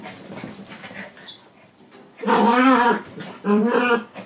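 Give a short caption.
A toy poodle and a Maltese vocalizing in play as they wrestle.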